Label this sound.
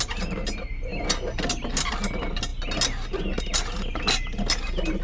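clicking mechanism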